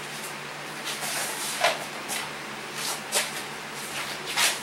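Three short knocks and clunks, about a second and a half apart, as the cabinet panels of a reel-to-reel tape deck are handled, over a steady low hum.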